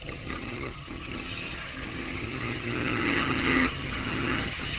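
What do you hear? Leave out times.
Dirt bike engine heard from on board, revving up and dropping off again and again as the rider accelerates, shifts and brakes through the course.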